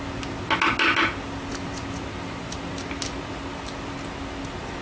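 Scissors snipping a piece of craft foam: a quick run of about four sharp snips about a second in, then a few faint clicks of the blades.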